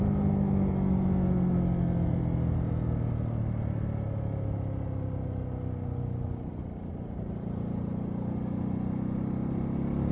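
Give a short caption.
2023 Ducati Monster SP's 937 cc L-twin engine pulling hard, its pitch climbing.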